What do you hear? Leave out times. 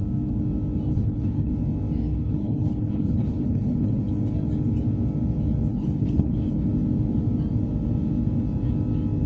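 Airbus A330's Rolls-Royce Trent 700 turbofans heard inside the cabin at reduced climb thrust after take-off: a steady drone with a constant hum and a low rumble.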